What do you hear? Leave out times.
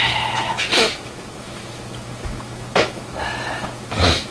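A few sharp clicks and knocks from handling tools and a phone at a workbench, with short breathy rushes of noise in between, over a steady electrical hum.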